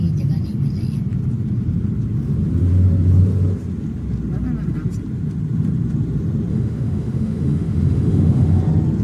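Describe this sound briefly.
Road and engine noise heard inside a moving taxi's cabin.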